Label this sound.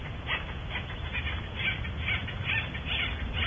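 barn owl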